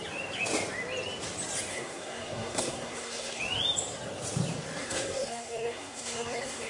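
Daytime town-square ambience soundscape: small birds chirping in short rising and falling calls over a steady background murmur, with a few faint clicks.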